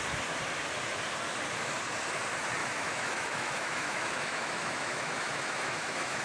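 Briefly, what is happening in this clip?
Waterfall pouring down a rock cliff into a boulder pool.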